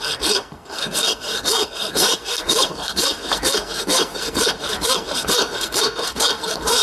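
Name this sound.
bone saw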